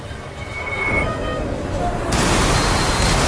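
A swelling rush of noise over a low rumble that grows louder, turns brighter about halfway through and peaks just before it drops away near the end.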